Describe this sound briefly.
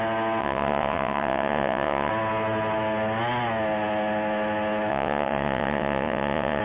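A cardboard RC model boat's small motor running steadily at one pitch.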